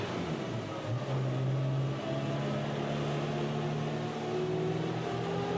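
Car engine running under way. Its note dips about a second in, then settles and climbs slowly toward the end.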